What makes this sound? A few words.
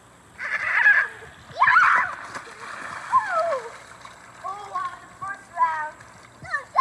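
slip 'n slide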